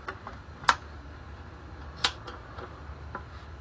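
Sharp clicks as the two halves of a vintage Johnson outboard hood are closed and latched: one loud click about a second in, a second about a second and a half later, and a few lighter ticks.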